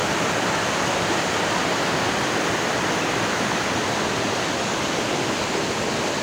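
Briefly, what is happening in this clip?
Canyon stream rushing over rocks in a steady roar of water, with a cascade pouring into a rocky pool.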